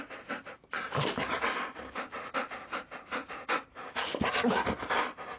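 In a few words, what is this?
dog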